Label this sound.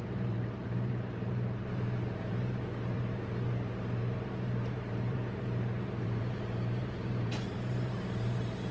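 ice cream machine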